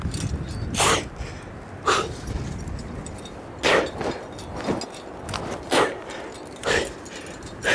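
A climber's short, sharp exhalations, about one a second, as they strain to hold on and move up a hard granite crack.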